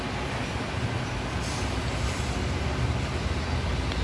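Mitsubishi Fuso FM215 truck's 6D14 inline-six diesel engine running with a steady low rumble, growing slightly louder toward the end.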